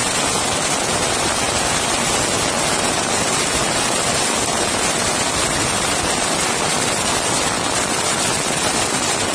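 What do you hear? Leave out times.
Heavy rain falling steadily.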